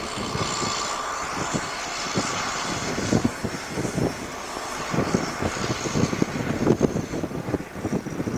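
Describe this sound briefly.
Ford TW-35 tractor's six-cylinder turbo diesel running steadily under heavy load, pulling an 8-furrow semi-mounted plough through the soil.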